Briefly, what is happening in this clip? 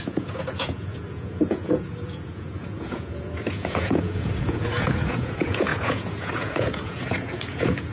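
Irregular taps, knocks and rustling from handling packaging: a cardboard gift box, a stacked set of bowls and paper wrapping being moved and opened.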